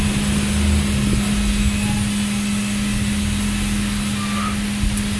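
Pole chainsaw running at a steady, unchanging pitch. Its bar oil seems not to be feeding, and the chain is scorching from the lack of oil.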